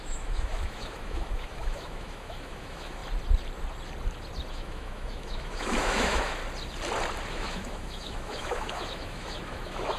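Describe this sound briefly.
Outdoor seaside ambience.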